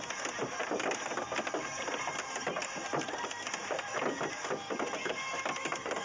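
Hailstones pelting a car's roof and windshield, heard from inside the cabin: a loud, continuous, irregular clatter of hard hits.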